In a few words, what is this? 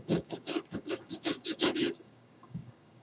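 knife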